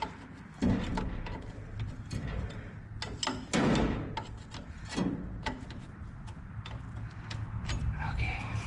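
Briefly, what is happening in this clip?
Scattered metal clinks and knocks of a wrench on the carburetor's fittings.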